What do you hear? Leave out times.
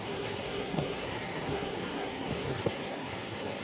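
Steady outdoor rumble with a faint murmur of voices and a few small knocks.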